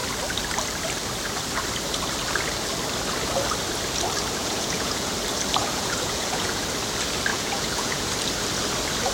Vyzuonos, Lithuania, at river Sventoji
spent hapf a day at river...
Utenos apskritis, Lietuva, 25 October, 14:45